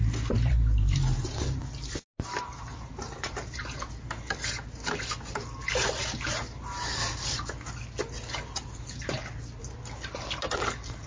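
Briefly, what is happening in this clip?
Thin split bamboo strips clicking, rustling and scraping against each other as they are handled and woven by hand into a flat panel, with scattered light ticks and a few sharper snaps.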